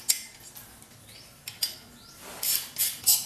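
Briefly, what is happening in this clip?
Sharp metallic clicks and clinks in quick runs as the metal belt pulley of a car-wash plunger pump head is handled and turned by hand.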